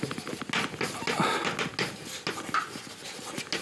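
Chalk writing on a blackboard: an irregular string of sharp taps and short scratches as letters are written.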